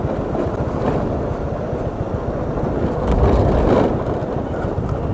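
Motor scooter engine running as it rides along at low speed, with wind buffeting the camera microphone.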